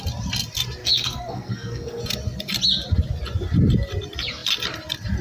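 Scattered light metallic clicks and taps as oily clutch plates are worked by hand onto the clutch basket and hub of a Yamaha YBR 125 engine, with a few short high chirps among them.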